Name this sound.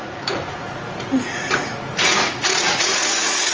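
impact driver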